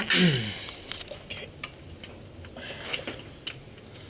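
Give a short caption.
Light clicks and scrapes of small metal parts being handled at the timing chain tensioner access port on a Nissan VQ35DE engine's front cover.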